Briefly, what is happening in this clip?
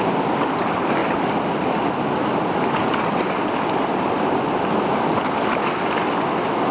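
Whitewater of a river rapid rushing steadily: an even, unbroken wash of churning water.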